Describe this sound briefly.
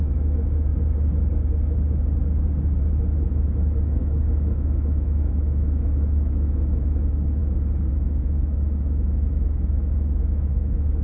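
A car driving at a steady speed: a constant low rumble of tyre, road and engine noise that does not change.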